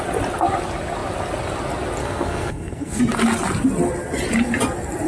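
Chhana nimki deep-frying in hot oil in a karai: a steady frying sizzle that breaks off suddenly about two and a half seconds in, followed by scattered clicks.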